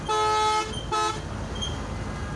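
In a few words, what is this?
bus horn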